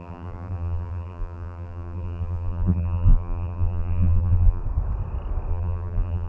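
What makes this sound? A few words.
wind noise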